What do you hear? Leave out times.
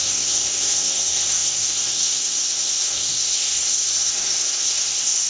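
Homemade wide-cut bandsaw mill sawing through a red oak crotch log: a steady high hiss of the band blade in the cut.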